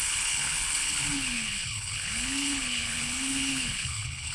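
A 360-degree servo motor (LS-3006) whirring as it drives a 3D-printed Geneva mechanism, with a steady whine. The pitch falls and rises again about two seconds in, then dips and climbs once more near the end, as the speed knob on the servo tester is turned.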